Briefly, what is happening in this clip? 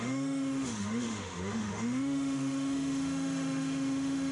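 Snowmobile engine revving up and down as the throttle is worked while climbing a steep slope.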